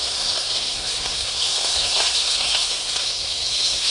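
A whole papio (young trevally) sizzling in hot oil in a frying pan on medium-high heat: a steady, even hiss.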